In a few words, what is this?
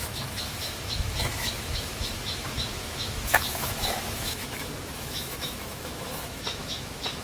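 insect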